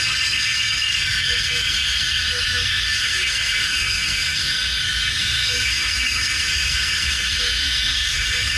水上巷, TaoMi, Puli Township - Bird sounds and Cicadas cry
Cicada sounds, Bird sounds
Zoom H2n MS+XY
Puli Township, 水上巷28號, 17 May 2016